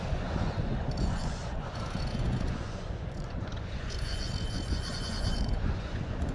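Wind rumbling on the microphone, with a patch of higher hissing from about three and a half to five and a half seconds in.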